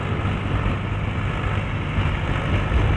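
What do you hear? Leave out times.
Ursus C-360 3P tractor's diesel engine running steadily under load while pulling a tine harrow over dry, cloddy soil. It grows louder as the tractor comes closer, with a few sharp knocks along the way.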